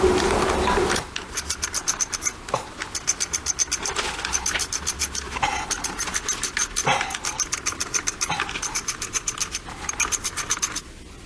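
Hand ratchet clicking in quick, even runs with short pauses and a few knocks as the bolts on a motorcycle clutch pressure plate are backed out; the clicking stops near the end.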